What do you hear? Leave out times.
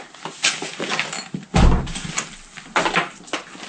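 A nylon backpack and its packed contents being handled and shifted: fabric and plastic packets rustling.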